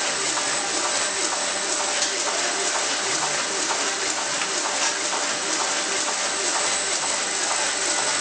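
Sheet-fed printing press running: a steady mechanical din with rapid, regular clicking and a thin, steady high whine.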